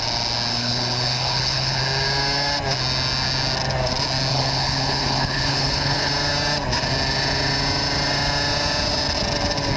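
Racing kart's two-stroke engine running hard on track, its pitch rising and falling as the kart accelerates and slows, with a few brief dips.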